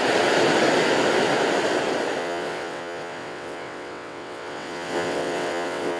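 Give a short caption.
Ocean surf breaking and washing ashore.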